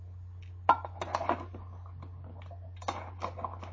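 Empty tuna can clanking and scraping on a tile floor as a dachshund noses and pushes it: one sharp clank about a second in, then runs of clinks and scrapes, with another run about three seconds in.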